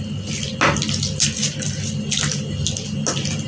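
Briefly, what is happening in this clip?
A spoon stirring yogurt sauce and spices into chicken pieces in a bowl. It makes irregular clinks against the bowl, a few of them ringing briefly, over a steady low hum.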